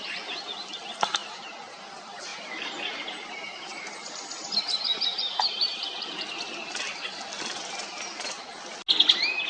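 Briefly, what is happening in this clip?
Small forest songbirds, European greenfinches among them, calling and singing: short repeated chirps and falling trills.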